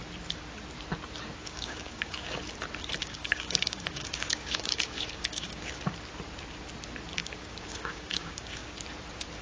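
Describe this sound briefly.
Blue tortoiseshell cat eating a raw boneless chicken thigh.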